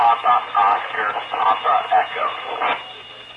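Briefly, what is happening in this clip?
Amateur radio voice transmissions heard through a radio's speaker, narrowband and muffled, broken by short gaps of hiss.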